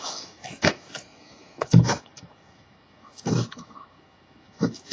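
Handling noises from a sealed trading-card box being turned over in the hands: a few scattered short clicks and knocks, the loudest about two seconds in.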